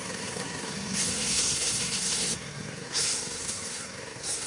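Three bursts of hissing air, each a second or so long, over a steady low engine hum.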